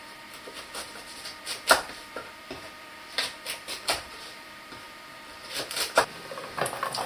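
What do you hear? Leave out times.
A few sharp clicks and knocks of kitchen utensils.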